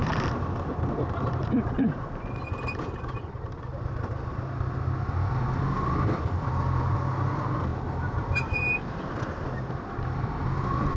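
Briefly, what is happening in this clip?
Motorcycle engine running steadily on the move, with road and wind noise.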